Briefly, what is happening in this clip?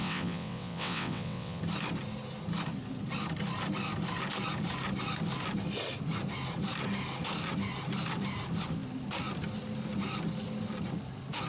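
HP Envy Photo 7155 inkjet printer running its print-cartridge alignment after new ink cartridges are installed, printing the alignment page. A steady motor hum runs with frequent irregular clicks and ticks from the print carriage and paper feed.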